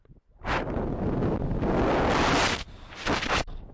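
Wind rushing over an action camera's microphone as a rope jumper swings at speed through the arc of a rope jump. It is very loud for about two seconds, then comes again as a shorter gust near the end.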